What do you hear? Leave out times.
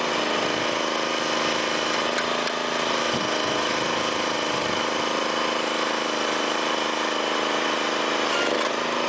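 Small engine on a truck-mounted well-pulling rig running steadily, with a few short sharp clanks over it.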